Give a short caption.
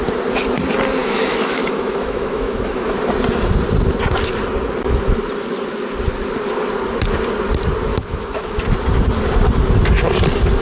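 Honeybees humming steadily from the opened colony.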